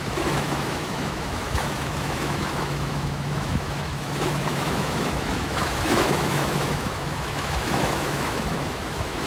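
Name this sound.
waves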